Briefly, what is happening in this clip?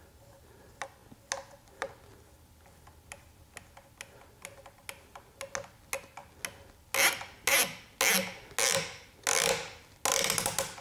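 Long M5 screw being turned with a hex driver into a plastic ear, cutting its way in.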